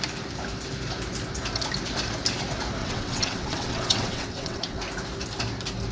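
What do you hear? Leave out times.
Light rain falling, with scattered raindrops ticking and pattering irregularly over a soft, even hiss.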